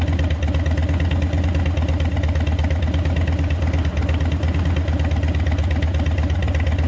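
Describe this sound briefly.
Harley-Davidson Dyna Wide Glide's air-cooled V-twin idling steadily through Vance & Hines exhaust pipes.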